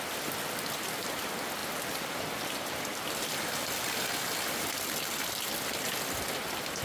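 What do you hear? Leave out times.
Steady rain falling on a camping tarp overhead, with many separate drop hits heard through the even hiss of the downpour.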